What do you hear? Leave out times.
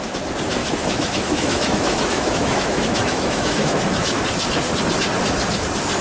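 Steam locomotive 621, a South Australian Railways 620-class 4-6-2, working up a grade with its train, giving steady loud running and steam noise.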